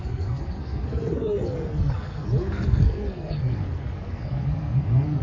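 Outdoor wind buffeting the microphone as a steady low rumble that rises and falls in gusts, with a few short, low rising-and-falling tones over it.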